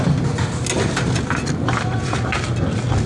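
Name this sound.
oil filter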